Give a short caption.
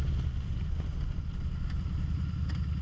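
2013 Harley-Davidson V-Rod Muscle's liquid-cooled V-twin engine running under way.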